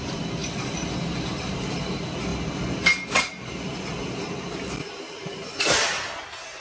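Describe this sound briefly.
Chain-driven popcorn cannon turning.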